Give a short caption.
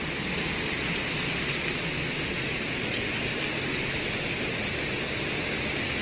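Steady outdoor ambience beside a river: an even rushing noise with no distinct events.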